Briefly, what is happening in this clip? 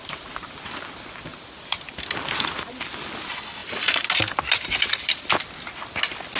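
Small objects being handled, with sharp clicks and clinks.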